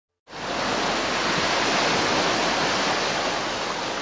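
Sea surf washing over shore rocks: a steady rush of waves that starts suddenly about half a second in.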